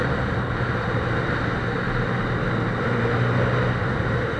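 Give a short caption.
Sport motorcycle engine running at road speed over a steady rush of wind and road noise, its note rising and falling with the throttle through the bends.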